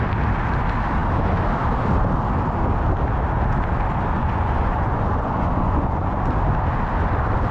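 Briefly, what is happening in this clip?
Steady rush of wind and road noise picked up by a GoPro camera while cycling, with motor traffic mixed in.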